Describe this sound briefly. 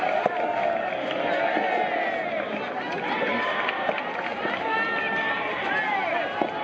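Many voices shouting and cheering at once, overlapping, from the crowd of teammates and spectators courtside at a soft tennis match.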